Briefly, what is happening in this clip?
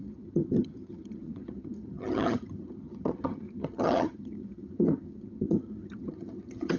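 A cardboard trading-card hobby box being handled and opened by hand: a few short knocks and taps, and two longer scraping rubs.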